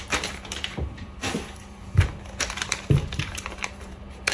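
Irregular clicks and light knocks of small parts being handled as an RC helicopter's landing skid set is fitted together.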